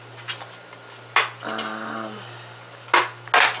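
Sharp plastic clicks from makeup palette cases being handled: one about a third of the way in, then two close together near the end. A brief, faint hummed voice comes between them.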